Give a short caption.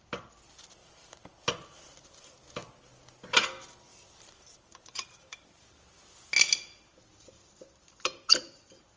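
Irregular metallic clinks and clicks of worn brake pads and hand tools being worked out of a BMW E46's rear disc brake caliper, a dozen or so separate knocks spread over the stretch.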